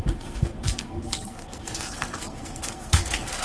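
A foil trading-card pack of 2021-22 Panini Revolution basketball being handled and torn open: irregular crinkling and crackling of the foil wrapper, with a few light knocks from handling.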